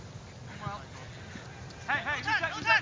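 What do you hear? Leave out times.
Indistinct voices of soccer players calling out across the pitch in several bursts, over a steady low rumble.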